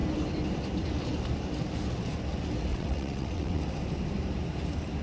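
Taipei Metro electric train running slowly along a depot track: a steady low rumble with no breaks.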